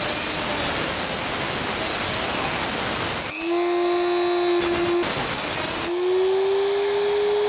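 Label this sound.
rotary tool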